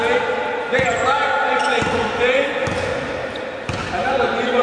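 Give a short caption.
Basketballs bouncing on a hardwood gym floor in a large, echoing hall, a few separate bounces.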